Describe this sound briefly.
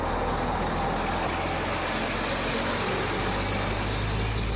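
Level-crossing bells ringing continuously over the noise of a passing train.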